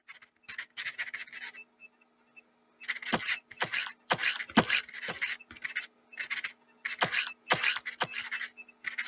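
Pencil scratching on paper on a clipboard in quick, irregular strokes, starting about half a second in, over a faint steady hum.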